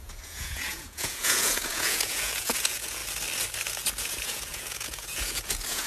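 Plastic zip-top bag and foam takeout containers crinkling and creaking as they are handled close to the microphone, a dense run of small crackles that builds about half a second in.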